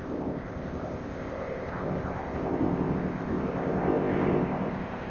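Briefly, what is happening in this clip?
Thunder rumbling.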